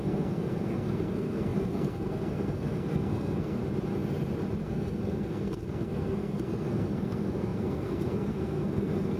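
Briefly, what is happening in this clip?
Airliner's jet engines running at taxi power, heard inside the passenger cabin as a steady low drone with a few held hum tones.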